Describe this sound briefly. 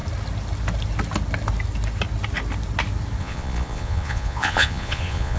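A metal ladle clinking against a stainless steel cooking pot as the food is stirred.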